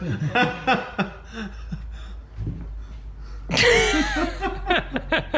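Men laughing in short, rapid bursts, with one loud outburst of laughter about three and a half seconds in.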